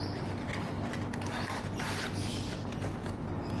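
Cardboard and paper packaging handled by hand: soft rustling with a few small clicks, and a brief louder crinkle about two seconds in.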